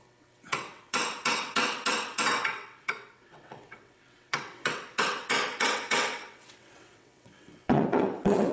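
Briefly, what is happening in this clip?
Ratchet wrench clicking in two quick runs as it is swung back and forth on the connecting-rod cap bolts inside the compressor crankcase.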